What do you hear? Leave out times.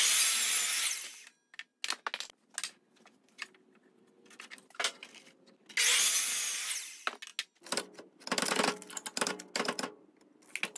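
Power saws cutting wood.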